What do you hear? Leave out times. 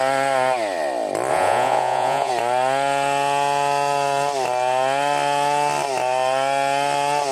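Two-stroke chainsaw running at high revs while cutting wood, its pitch dipping repeatedly as the chain loads up in the cut.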